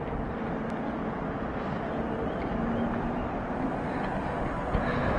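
Steady rushing background noise with a faint low hum running through it.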